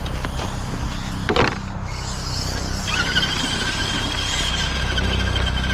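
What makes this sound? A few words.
RC truck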